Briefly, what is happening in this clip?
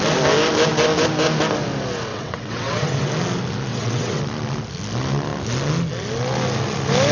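Engines of several compact demolition-derby cars revving hard and running, their pitch rising and falling over and over as they accelerate and back off while driving into each other.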